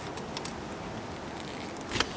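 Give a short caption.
Leather being hand-stitched with tarred hemp thread and a sail needle.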